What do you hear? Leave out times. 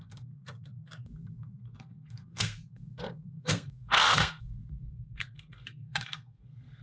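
Small magnetic balls clicking and snapping together at an irregular pace, with a few louder snaps, over a steady low hum.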